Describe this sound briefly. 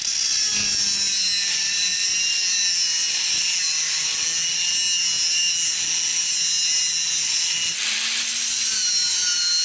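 Angle grinder with an abrasive cut-off disc cutting through a steel bar.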